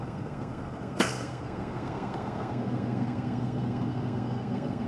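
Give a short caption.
Roadside vehicle sound.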